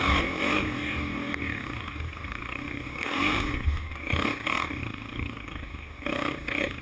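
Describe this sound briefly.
Kawasaki KFX400 quad's single-cylinder four-stroke engine revving up and down under throttle as it rides a rutted dirt track. Clatter and a few sharp knocks from the machine jolting over bumps.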